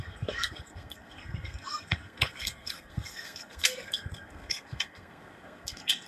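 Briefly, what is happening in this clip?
Close-miked mouth sounds of eating rice and curry by hand: soft, irregular wet clicks and smacks of chewing.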